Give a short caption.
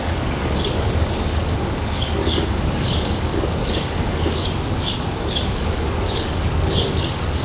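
Small birds chirping, many short high calls in quick succession, over a steady low rumble of outdoor background noise.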